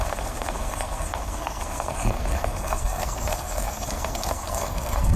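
Wind buffeting the microphone as a low rumble that swells near the end, with scattered sharp clicks and ticks throughout.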